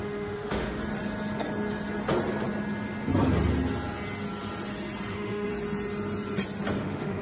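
Hydraulic power unit of a vertical hydraulic press for aluminium scrap running with a steady hum, with scattered sharp clicks. About three seconds in there is a louder low surge lasting under a second.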